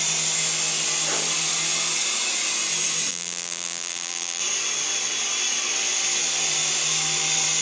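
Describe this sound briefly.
Small electric remote-control helicopter in flight, its tiny motors and rotors giving a steady high whine over a low hum, swelling a little now and then as it is manoeuvred for a landing.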